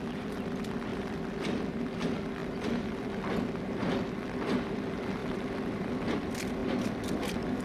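Two diesel locomotives hauling a passenger train across a steel girder bridge: a steady engine drone with a held tone, and sharp clicks of the wheels over the rail joints about every half second.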